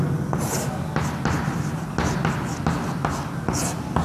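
Chalk writing on a chalkboard: a dozen or so short, irregular taps and scratches as letters are formed, with a brief high-pitched scrape of the chalk near the start and another near the end.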